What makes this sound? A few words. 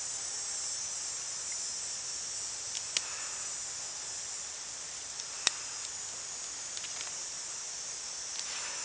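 insects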